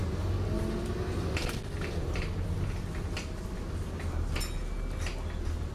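Scania N230UD double-decker bus on the move, heard from inside the passenger saloon: a steady low engine and road rumble with many short rattles and clatters from interior panels and fittings.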